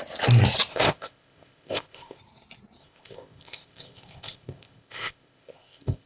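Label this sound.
food packaging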